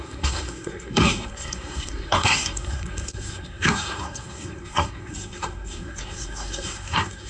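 A metal spoon stirring a thick, moist lentil and bulgur mix with chopped walnuts in a glass baking dish. Soft scraping is broken by about six sharp clicks of the spoon against the glass, a second or more apart.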